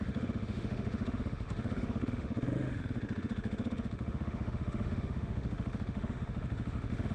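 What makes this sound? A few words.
motorcycle engine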